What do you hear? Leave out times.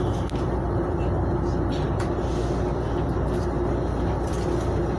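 Steady hum and rumble inside a Chu-Kuang Express passenger coach.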